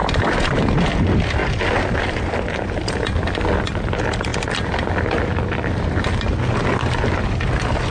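Mountain bike riding over a rough dirt trail: a steady low rumble of tyres and wind, with frequent clicks and rattles from the bike. Louder jolts come in the first second and a half.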